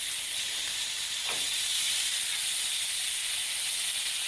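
Chicken breasts sizzling on hot aluminum GrillGrates rails over a gas grill at about 400 degrees, a steady hiss. A single short click of the spatula about one and a half seconds in.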